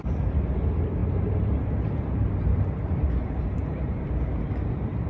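Outdoor city ambience: a steady low rumble of traffic.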